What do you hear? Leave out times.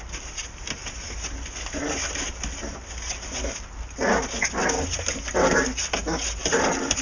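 Blue-nose pit bull puppies, about four weeks old, giving short, high cries in bursts as they wrestle.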